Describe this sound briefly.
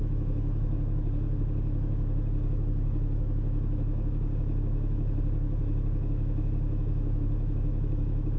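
Tanker truck's diesel engine and road noise heard from inside the cab while driving.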